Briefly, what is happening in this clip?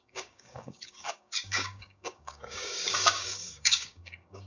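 Close-miked chewing of instant ramen noodles: quick wet clicks and smacks.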